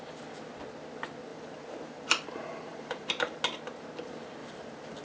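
Light clicks and taps from handling the Speed Queen wringer transmission housing and small tools on the bench: a single sharper click about two seconds in, then a quick run of four or five clicks over the next second and a half.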